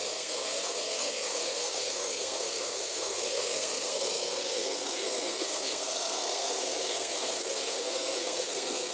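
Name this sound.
water spray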